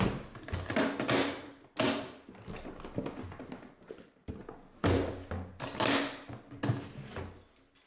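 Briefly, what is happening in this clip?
A series of sharp knocks and thumps with rustling between them, from papers and objects being handled and set down on a table and someone sitting down at it.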